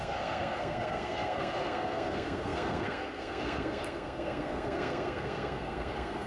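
Embraer regional jet's twin turbofan engines at takeoff power through the takeoff roll and liftoff: a loud, steady jet roar.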